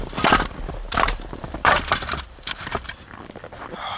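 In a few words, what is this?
impacts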